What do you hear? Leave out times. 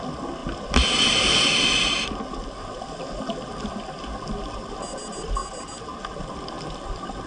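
A scuba diver breathes through a regulator underwater.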